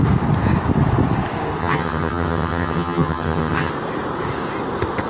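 Wind rumbling on the phone's microphone, easing after the first second or so, then two sharp thuds about two seconds apart: a ball being struck.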